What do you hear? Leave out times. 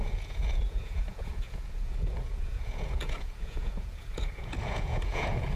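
Kayak on moving river water: a steady low rumble of water and wind on the action camera's microphone, with a few short splashes.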